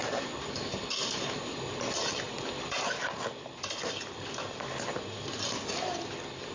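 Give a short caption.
A metal ladle stirring pork in an aluminium stockpot, clinking and scraping against the pot's sides and bottom, over a steady sizzle from the pot.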